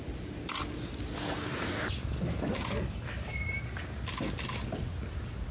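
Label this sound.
ambience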